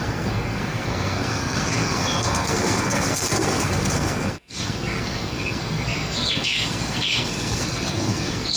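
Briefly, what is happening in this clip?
Garden birds heard live: a few short chirps and bursts of wing flapping at scattered moments over a steady low background hum.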